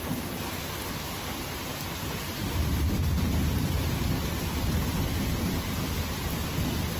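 Distant thunder: a low rumble that swells about three seconds in and rolls on for several seconds over a steady hiss.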